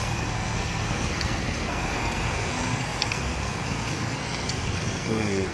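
Diesel engine of a Volvo B11R 450 coach running steadily as the bus drives off, a constant low engine sound. A voice is heard briefly near the end.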